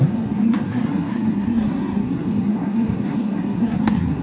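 Steady low hum with a few faint short clicks.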